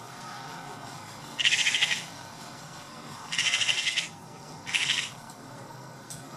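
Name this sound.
magpie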